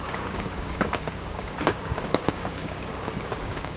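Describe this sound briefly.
Dense, irregular patter of sharp ticks and taps over a steady hiss, as of raindrops falling on leaves.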